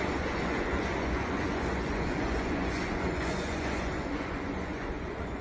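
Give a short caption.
New York City subway train pulling into an underground station.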